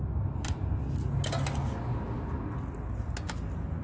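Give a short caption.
Small metal hand tools clicking and scraping as a screwdriver turns a rocker arm's valve-adjusting screw and a 10 mm wrench works its lock nut on a Honda 3.2L V6, setting valve clearance. There are occasional sharp clicks over a steady low hum.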